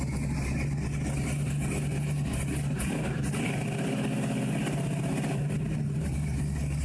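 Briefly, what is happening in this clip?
Car engine idling.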